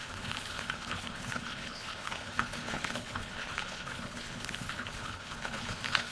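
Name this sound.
bicycle tyres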